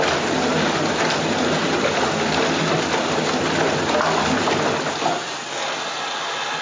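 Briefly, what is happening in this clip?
VELO semi-automatic top-loading washing machine tumbling its load during an intensive pre-wash: the drum motor hums while water sloshes and splashes in the drum.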